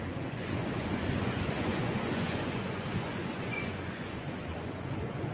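Steady rushing of wind and Baltic Sea surf breaking on the groynes, with a low rumble of wheelchair wheels rolling over the pier's wooden decking.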